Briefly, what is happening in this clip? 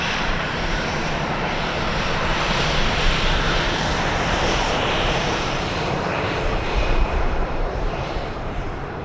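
Luxair Boeing 737's CFM56 turbofan jet engines running at taxi power as the airliner rolls past. A steady jet whine and hiss with an uneven low rumble.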